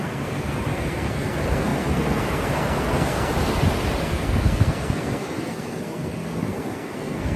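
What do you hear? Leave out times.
Small waves breaking and washing up a sandy beach, the surf swelling and easing.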